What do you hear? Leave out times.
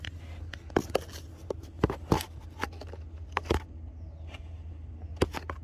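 Irregular sharp clicks and knocks of tools and engine parts being handled during work on the engine, over a steady low hum.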